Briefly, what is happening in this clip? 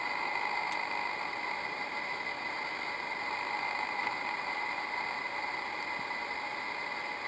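Steady faint background hiss with an even, high-pitched hum running through it. No call or footstep stands out.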